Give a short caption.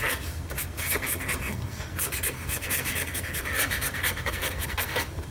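Felt-tip pen writing on paper: faint scratching of the pen strokes in short irregular runs, with brief pauses between letters.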